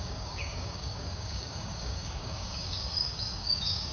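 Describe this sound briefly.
Steady outdoor insect drone.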